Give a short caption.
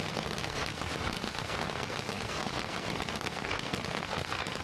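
Aerial fireworks shells bursting in a dense, unbroken barrage of rapid bangs.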